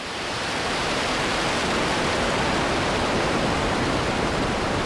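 SpaceX Starship SN10's three methane-fuelled Raptor engines firing just after liftoff: a loud, steady rush of rocket exhaust noise that swells about half a second in.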